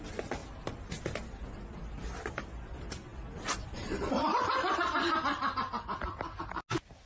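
A person laughing in a run of breathy, pulsing bursts for about three seconds, starting about three and a half seconds in, after a few light taps and knocks.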